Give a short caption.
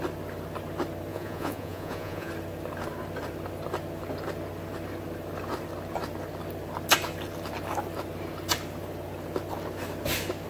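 Close-up mouth sounds of someone biting and chewing crisp raw lettuce leaves.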